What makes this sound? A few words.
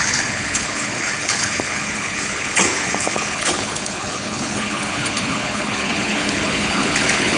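electric train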